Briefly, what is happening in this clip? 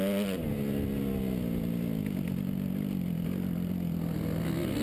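Suzuki RM-Z motocross bike's four-stroke single-cylinder engine, heard from a helmet-mounted camera, revving up and falling off again and again as the rider shifts and rides the dirt track.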